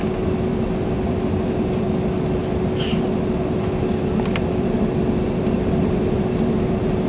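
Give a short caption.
Steady cabin roar of an Airbus A330-200 on landing approach, its Rolls-Royce Trent 700 engines at approach power, with one steady tone held throughout.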